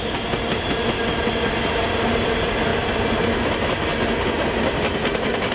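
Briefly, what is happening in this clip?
Coal hopper cars of a freight train rolling past at speed: a steady rumble and clatter of steel wheels over the rails, with a few brief, faint high wheel squeals.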